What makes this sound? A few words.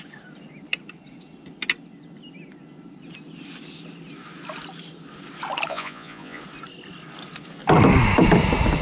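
fishing reel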